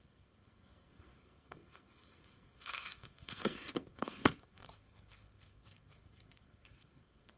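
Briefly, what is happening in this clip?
Glossy slime being pressed, squished and poked by hand: several short bursts of wet crackling and popping, with quiet gaps between.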